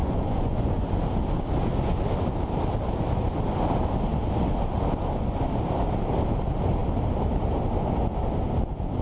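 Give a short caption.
Steady, heavy wind noise on the camera microphone of a Suzuki GSX-S750 motorcycle riding at speed.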